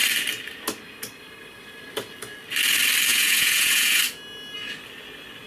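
Small AC servo motor and gear train of an aircraft engine temperature indicator whirring in two bursts, about a second and then about a second and a half, as it drives the needle and mechanical digit counter to a new temperature. A few light clicks fall between the bursts.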